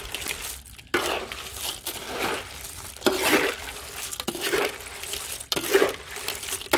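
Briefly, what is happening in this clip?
Small river clams being stir-fried in a large metal wok.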